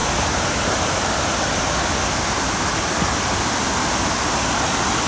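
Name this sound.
waterfall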